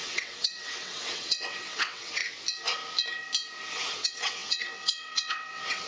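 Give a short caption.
A spatula stirring onions, tomato, green chillies, mint and coriander frying in oil and ghee in a metal pressure cooker.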